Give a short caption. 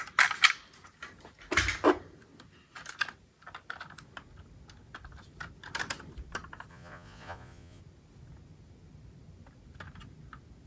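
Diecast metal model cars and their boxes being handled: scattered clicks, taps and small rattles.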